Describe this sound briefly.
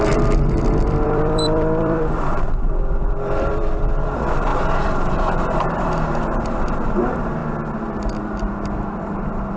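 Porsche GT4's flat-six engine heard from inside the cabin under hard track driving. The revs climb, break at gear changes and climb again.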